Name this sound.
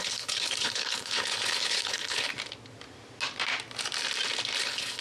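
plastic wrap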